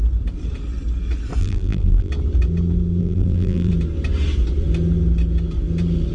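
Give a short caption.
Off-road trial car's engine heard from inside the cabin, revving up and down repeatedly under hard driving over a heavy low rumble, with scattered knocks.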